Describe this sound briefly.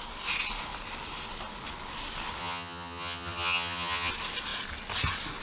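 Leftover elephant-toothpaste foam, still reacting, fizzing and crackling as a piece of styrofoam is pushed into it in a plastic tub, with irregular sharper crackles throughout.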